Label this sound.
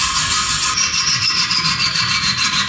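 hand scraper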